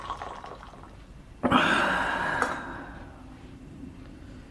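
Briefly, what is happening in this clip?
Water poured from a stainless kettle into a stainless steel mug, faint.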